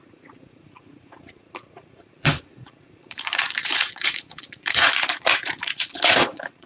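Plastic wrapper of a 2021-22 Upper Deck Series 2 hockey card pack being torn open and crinkled by hand, a dense crackle that starts about two and a half seconds in and runs for about four seconds. A single sharp knock comes just before it.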